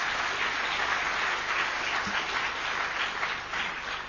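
Audience applauding, a dense, even clapping that dies away near the end.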